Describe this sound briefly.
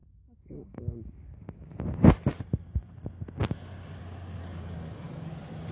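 Handheld camera knocks and thumps from the running camera-holder, with a brief vocal sound and one loud knock.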